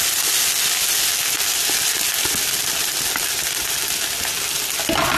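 Fried rice sizzling in bacon oil in a skillet on high heat, with scattered small ticks and crackles as scrambled egg and vegetables are scraped in from a plastic bowl with a spatula. A brief louder clatter comes near the end.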